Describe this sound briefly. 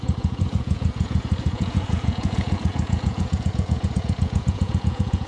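Motorcycle engine idling at a standstill, its exhaust giving an even, rapid beat.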